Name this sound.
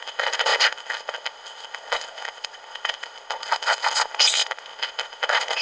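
MDF panel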